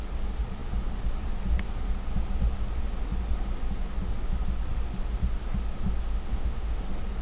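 Loud, irregular low rumbling and buffeting on the microphone, with a faint tick about two seconds in.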